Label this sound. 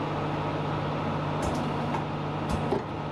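engine hoist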